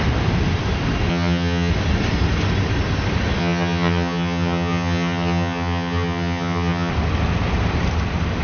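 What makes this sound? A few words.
traffic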